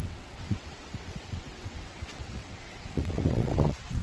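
Wind buffeting the microphone of a handheld camera on the move: an uneven low rumble with scattered thumps, swelling louder near the end.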